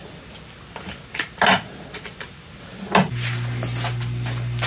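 A few light clicks and taps as a gasket is pressed down over the alignment pins on the aluminium crankcase of a Rotax 951 two-stroke engine, the sharpest about one and a half seconds in. From about three seconds in a steady low electrical hum sets in.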